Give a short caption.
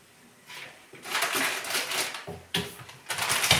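Plastic food packaging crinkling as it is handled, in bursts with short pauses.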